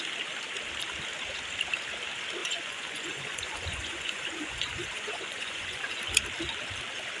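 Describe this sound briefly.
Shallow stream running over rock: a steady trickling rush of water, with a few light clicks and taps scattered through it.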